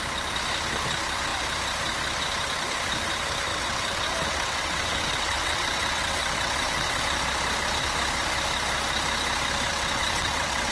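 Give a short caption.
Mercedes-Benz bus's diesel engine idling steadily, heard at the rear exhaust outlets, with a steady whine over the low engine rumble.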